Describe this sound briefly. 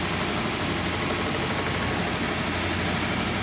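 Sandingmaster KCSB-1300 51-inch single-head wide belt sander running.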